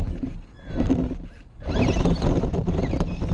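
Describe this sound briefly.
Onboard sound of a Traxxas LaTrax SST RC car driving over gravel: its electric motor and drivetrain whine, rising and falling with throttle at times, over the crunch and rattle of stones under the tyres.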